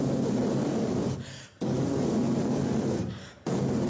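A man's rough, breathy vocal noise made into a microphone, a comic imitation of the horse running, in three surges about two seconds apart, each cutting in suddenly and fading.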